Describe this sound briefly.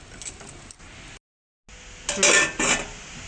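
Steel cookware clinking.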